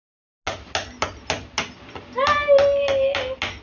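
Sharp, regular knocking at about three to four strokes a second, cut off for about half a second just after the start. About halfway through, a single high, steady call, voice-like, is held for just over a second over the knocking.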